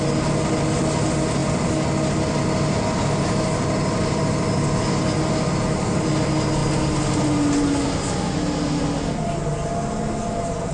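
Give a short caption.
City transit bus heard from inside the passenger cabin, its engine and drivetrain running with a steady drone and whine.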